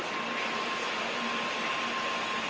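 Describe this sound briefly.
Shinkansen train running at speed: a steady rushing noise with a faint, even hum.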